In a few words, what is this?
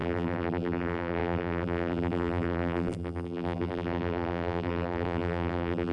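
freight train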